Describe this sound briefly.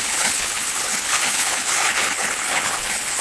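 Oxy-fuel cutting torch cutting a curved line through steel plate: a steady hiss of the gas jet with a dense crackle of sparks.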